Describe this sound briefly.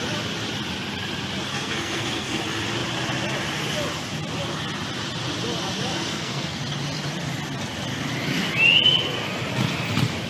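Busy street noise: a mix of people's voices and vehicle engines running close by as police vans pull past.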